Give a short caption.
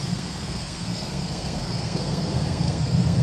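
A steady, high-pitched insect chorus chirring without a break.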